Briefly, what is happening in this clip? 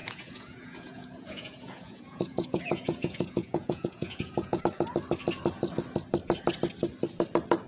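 Small knife blade scraping the heads off matchsticks onto paper on a wooden table, grinding them to powder.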